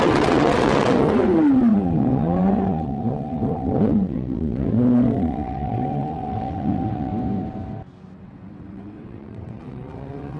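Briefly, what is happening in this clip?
Several superbike engines revved in turn: quick throttle blips that climb and fall in pitch, one after another, with a few longer, louder bursts at high revs.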